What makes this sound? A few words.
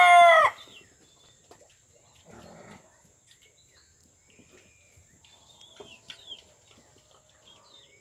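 rooster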